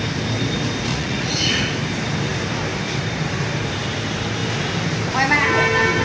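Steady low rumble of distant street traffic.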